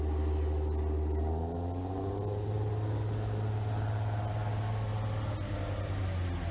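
Speedboat engine running hard alongside the ship, with rushing water from its wake; the engine note rises about one and a half seconds in as the boat speeds up.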